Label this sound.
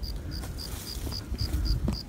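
cricket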